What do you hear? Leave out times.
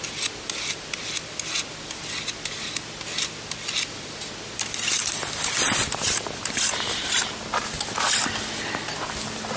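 Intermittent scraping, rasping and clicking of things being handled, over a steady low hum.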